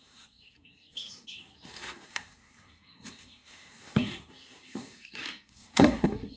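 Handling knocks and bumps against wooden boards and a cordless drill, with three louder thumps in the second half. Birds chirp faintly in the background.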